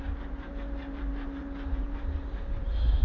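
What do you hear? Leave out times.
Wind noise rumbling on the microphone, with a steady low hum and rustling handling noise.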